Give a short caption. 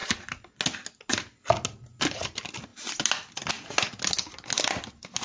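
A metal utensil scraping and tapping wet cat food out of its container into a plastic bowl, in quick irregular scrapes and clinks with two short pauses.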